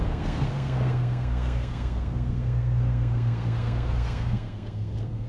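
Boat engine running with a steady low hum, under wind buffeting the microphone and the rush of water.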